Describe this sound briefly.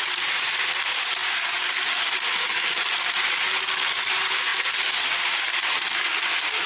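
Model trains (E257 and E233 series) running on plastic viaduct track: a steady fine rattling whir of small wheels and motors with rapid clicking.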